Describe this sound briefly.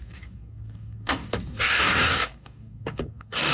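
Cordless drill-driver running in about seven short bursts, backing screws out of the vacuum's plastic housing, with clicks and knocks from handling the plastic parts between bursts.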